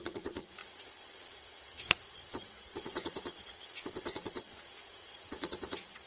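Short bursts of rapid light clicking, about ten clicks a second, coming in four or five clusters. There is one sharp, louder click about two seconds in.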